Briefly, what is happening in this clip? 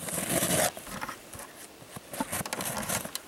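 Fixed-blade knife slicing and scraping along the packing tape of a cardboard box, with tape tearing and scratchy clicks in bursts.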